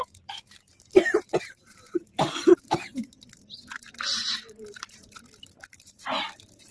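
Short, separate coughs and throat-clearing from people with their mouths full of chocolate bars, about half a dozen over several seconds, one of them a breathy hiss.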